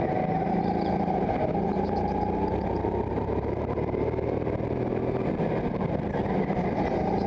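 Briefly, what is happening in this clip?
Go-kart engine running hard, its pitch rising and falling again and again as the kart accelerates out of each corner and lifts off for the next.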